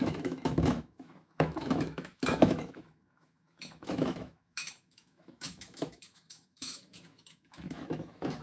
Washing up, rinsing, draining.